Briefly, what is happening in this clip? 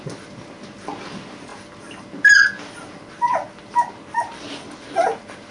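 Two-week-old Border Collie puppies whimpering and squeaking: a string of short, high squeaks.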